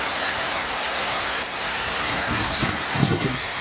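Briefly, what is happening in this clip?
Shallow mountain stream rushing steadily over stones.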